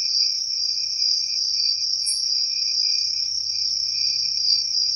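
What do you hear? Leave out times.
A dense, steady chorus of night insects trilling.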